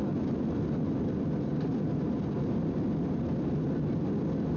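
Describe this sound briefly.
Steady drone of a jet airliner's engines and rushing airflow, heard from inside the passenger cabin while the aircraft climbs after take-off. The noise is deep and even, with no change in level.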